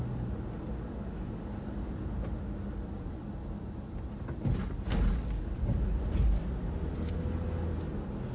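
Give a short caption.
A car driving along, with a steady engine and road rumble whose low note shifts up and down a little.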